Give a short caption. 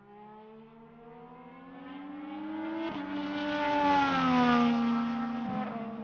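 Honda's HPD-built 2024 IndyCar engine, a 2.4-litre V6 running without its hybrid system, at speed as the car approaches and passes.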